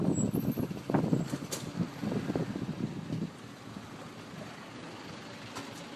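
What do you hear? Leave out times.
Motorcycle taxi riding through city traffic, heard from the pillion seat.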